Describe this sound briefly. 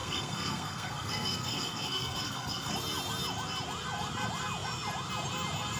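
Many sirens yelping and wailing at once, overlapping, over the running of a packed crowd of motorcycles.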